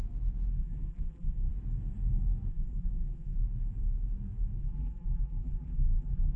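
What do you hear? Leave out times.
A car driving along a road: a steady low rumble of engine and tyre noise.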